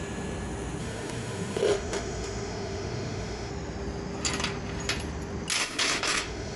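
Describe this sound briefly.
TIG welding arc hissing steadily.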